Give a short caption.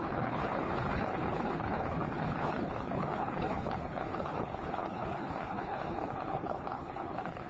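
Motorcycle riding at highway speed, heard from on board: a steady engine drone under wind and road noise.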